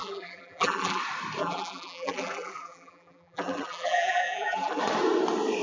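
Badminton rally: rackets striking the shuttlecock, with sharp hits about a second and a half apart that echo through the sports hall, and voices behind them.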